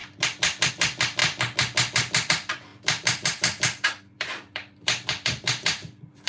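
Knife slicing a cucumber on a wooden chopping board: quick, even chops at about six a second, in runs broken by short pauses.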